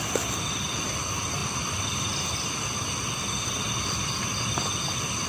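Night insects chirring steadily, a high drone over a background hiss, with a faint tick just under half a second in.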